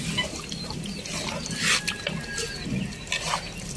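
Hand squelching through ribbon fish pieces in a wet masala marinade, the mixing giving irregular soft squelches with a few sharper clicks.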